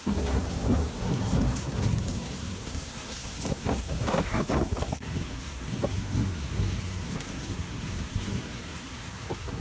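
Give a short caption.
Heavy thunderstorm rain mixed with dime-sized hail pelting a concrete walkway and parking lot, a steady hiss.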